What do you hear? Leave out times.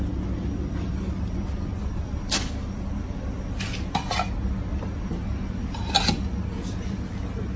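Electric meat grinder's motor running with a steady hum as ground beef is pushed out through the plate.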